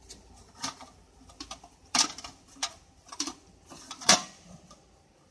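Cessna 172N propeller spinner being worked onto its mounting bulkhead: irregular knocks and clicks of the shell against the hub, with two louder knocks about two and four seconds in.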